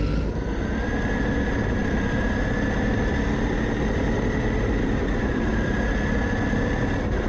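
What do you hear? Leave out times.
Whine from the electric motor and drivetrain of an autonomous Donkey Car RC car, heard on board.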